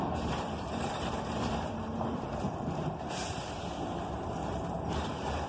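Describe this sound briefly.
Cabin noise of a 2008 NABI Metro 45C city bus under way: its Cummins Westport ISL G natural-gas engine and Allison B400R automatic transmission running, with road noise.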